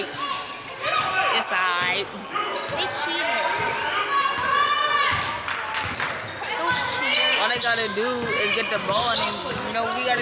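A basketball bouncing on a hardwood gym court, with voices from players and spectators calling out across a large gym.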